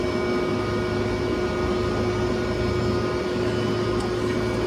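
Steady background hum with a few constant tones over a faint even hiss: room tone.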